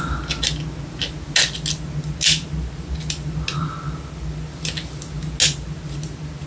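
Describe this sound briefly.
Fine metal tweezers clicking and tapping against the plastic shell and small parts of an opened VR headset: a scatter of faint ticks and three sharper clicks.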